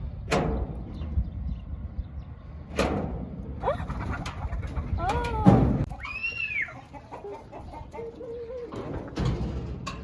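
Chickens calling: several rising-and-falling calls between about three and a half and six and a half seconds in. Short sharp metal clicks and knocks come in between, from a padlock on a sheet-metal door being worked open.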